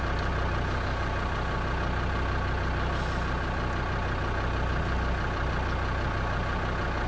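An off-road vehicle's engine idling, a steady low hum that stays even throughout.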